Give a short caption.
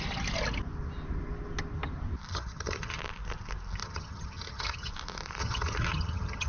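Water poured from a mug into an electric kettle, amid clatter of cups and gear being handled.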